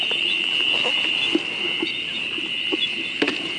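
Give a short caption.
Night chorus of frogs and insects: a steady high-pitched trill over lower, short croaking notes repeated again and again.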